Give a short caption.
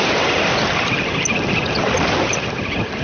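Small river waves splashing and washing against a muddy, rocky bank, with wind on the microphone.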